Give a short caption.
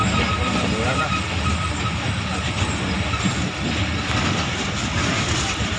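Running noise of a moving passenger train, heard from the side of a coach: wheels rumbling steadily on the rails.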